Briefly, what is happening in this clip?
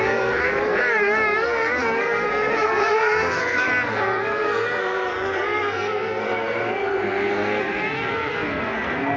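Several kart cross karts' motorcycle engines revving high and shifting as they race, their pitches climbing and dropping over one another.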